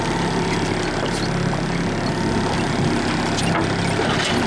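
Boat engine running steadily while the fishing boat trolls, with a few sharp clicks and knocks, the loudest near the end.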